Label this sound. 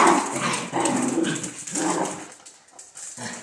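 dog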